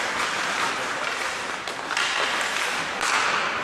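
Ice hockey play in an indoor rink: a steady hiss of skating and arena noise, with a few light stick clicks and one sharp crack about three seconds in.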